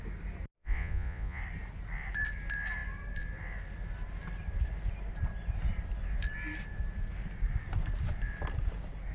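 A small metal bell tinkles again and again, sounding the same ringing notes each time, from about two seconds in. Just before that, about a second in, the sound drops out to silence for a moment.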